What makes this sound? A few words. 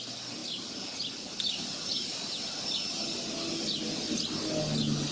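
bird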